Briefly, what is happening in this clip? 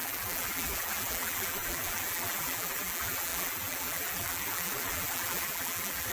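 Waterfall falling in thin streams and sheets over mossy rock ledges onto boulders: a loud, steady rushing hiss of pouring and splashing water.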